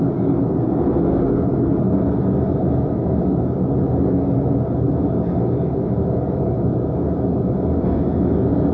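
Passenger lift travelling in its shaft: a steady low mechanical rumble with a faint hum from the hoist drive.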